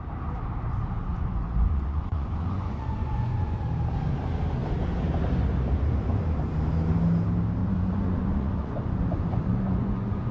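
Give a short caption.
City street traffic: a steady hum and rumble of cars passing on a busy downtown avenue.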